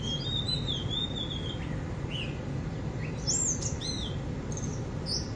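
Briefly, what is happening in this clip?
Wild birds chirping and whistling, several calls overlapping in quick warbling phrases throughout, over a low steady hum.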